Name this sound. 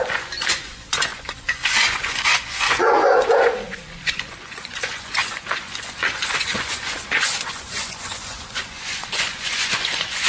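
animal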